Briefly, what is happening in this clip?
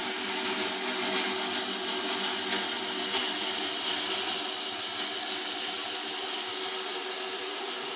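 Proxxon MBS 240E benchtop band saw running, its blade cutting a copper rod under a water drip. The sound is steady.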